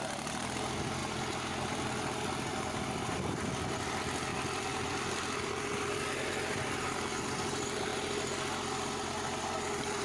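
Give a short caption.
Sonalika GardenTrac mini tractor's diesel engine running steadily under load while it drives a rear-mounted rotary tiller through the soil.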